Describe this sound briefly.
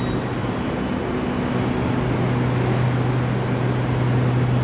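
Electric commuter train standing at a platform, its onboard equipment giving a steady low hum.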